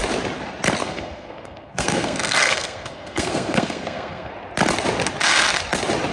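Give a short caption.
Weco Mythos 25-shot, 25 mm consumer firework battery firing.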